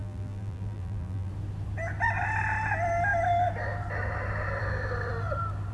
Patmos, Vagia, Griechenland - Morgenstimmung
Morgenstimmung in einem Talkessel, offen gegen das Meer.
Juni 2002 05:00 Uhr